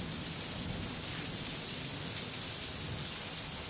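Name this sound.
rain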